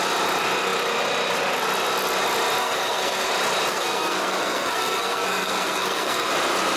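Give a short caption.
Small engine of a ride-on pesticide sprayer running steadily while it drives the spray pump during spraying, with a steady high whine on top.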